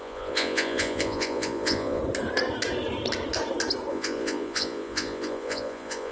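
A quick, irregular run of sharp clicks, several a second, over a soft rustle as a hand handles and strokes a young pigeon squab.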